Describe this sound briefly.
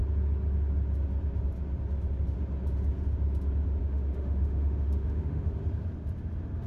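Interior of a 2001 Orion V transit bus on the move: its Detroit Diesel Series 50 EGR four-cylinder diesel engine, driving through an Allison B500R6 automatic transmission, makes a steady low drone.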